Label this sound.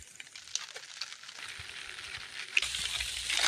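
hail on tarp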